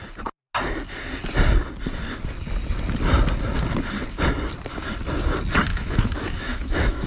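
Riding noise from a mountain bike on a rough enduro descent: a steady rush of wind and tyre noise with frequent knocks and rattles. The sound cuts out completely for a moment just under half a second in.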